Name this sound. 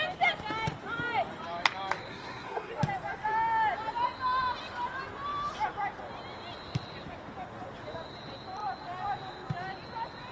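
football players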